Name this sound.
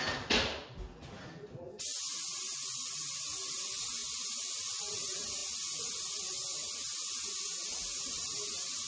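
paint sprayer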